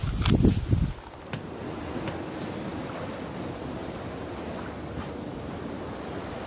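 Steady wind and lapping water noise from about a second in. Before that, a low rumble of wind on the microphone with a few sharp clicks.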